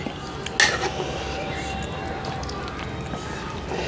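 A single sharp clink of a steel ladle against a steel plate about a second in, as mutton curry is served over rice.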